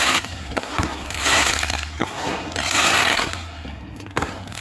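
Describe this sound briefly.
Fireworks going off close by: a rapid string of sharp bangs from bursting aerial shells, with long stretches of dense crackling between them.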